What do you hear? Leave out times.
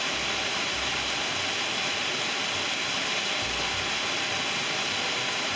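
Waterfall pouring into a plunge pool: a steady, unbroken rush of falling and splashing water.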